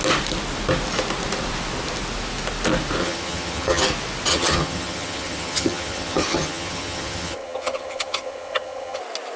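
Kitchen knife blade knocking and scraping on a wooden cutting board while cutting up small fish: a series of sharp, irregular knocks, lighter ticks in the last two seconds.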